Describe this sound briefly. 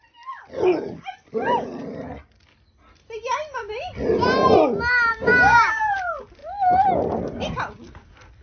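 A dog vocalizing close to the microphone while being lifted off a trampoline.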